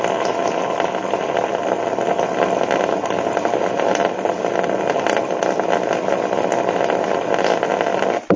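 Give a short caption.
Steady wet water noise of hair being washed over a bathtub.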